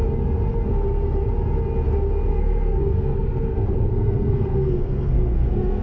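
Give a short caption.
Bobcat T650 compact track loader's diesel engine and hydraulics running hard, heard from inside the cab: a loud steady drone with a whine on top.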